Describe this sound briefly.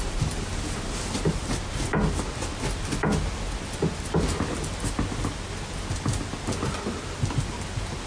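A paintbrush dabbing and scrubbing paint onto a canvas on an easel: faint, irregular taps and knocks with quiet stretches between them.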